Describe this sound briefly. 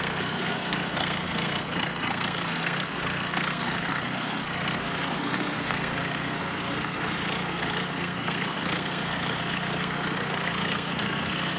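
Tractor diesel engine running steadily under load as it pulls a tine cultivator through dry, hard field soil, heard close up from the driver's seat.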